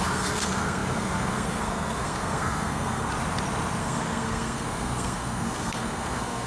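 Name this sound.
ambience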